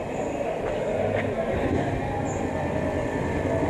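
Vehicle engines running on a petrol station forecourt: a steady low rumble, with a pulsing engine note growing louder near the end.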